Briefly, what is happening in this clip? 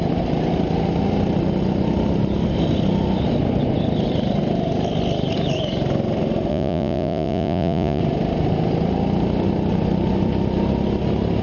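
Go-kart engine heard from onboard at racing speed, its pitch rising and falling with the throttle through the corners, with other karts running close around it.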